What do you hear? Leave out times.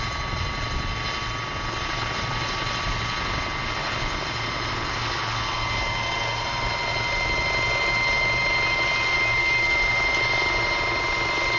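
Radio-controlled scale Bell 222 model helicopter running with its rotor turning and lifting into a low hover, the audio slowed to half speed. A rapid low rotor chop runs under a steady high whine, growing slightly louder as it lifts.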